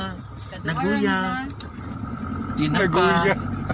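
Vehicle running, heard from inside the cabin: a steady low engine and road drone, clearer in the second half, under people's voices.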